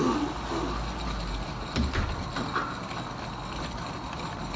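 A delivered piece of furniture being set down: a low rumble and faint scraping, with a single knock about two seconds in and a few light clicks after it.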